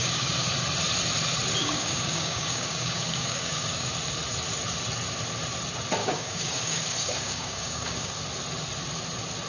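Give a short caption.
Washed raw chicken pieces sizzling in hot oil and onion-spice masala in a steel pan.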